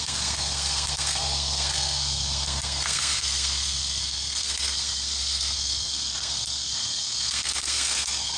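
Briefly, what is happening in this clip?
Leafy branches rustling, with twigs cracking and snapping in sharp irregular clicks, as a whitetail buck rubs his antlers in a hung branch to strip the velvet. A steady high insect drone sounds throughout.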